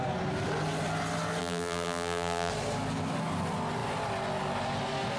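Vintage modified race cars' engines running at racing speed, several at once, making a steady, loud drone whose pitch drifts up and down as the cars circle the oval.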